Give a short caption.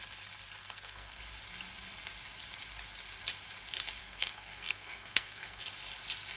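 Minced meat sizzling as it fries in a hot non-stick frying pan, with clicks of the utensils against the pan as it is stirred.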